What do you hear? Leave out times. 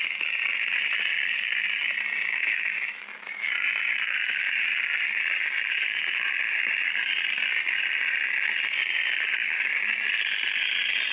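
A shrill, steady buzzing chorus of insects.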